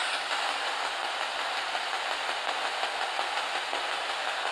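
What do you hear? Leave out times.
Steady static hiss with faint, irregular crackling ticks from a handheld 'direct link' ghost-hunting device that is switched on.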